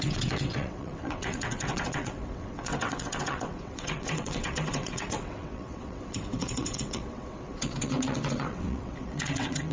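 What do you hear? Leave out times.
Fast typing on a Royal Kludge RK61 60% mechanical keyboard with clicky RK Blue switches and ABS keycaps: rapid runs of sharp key clicks, broken by short pauses.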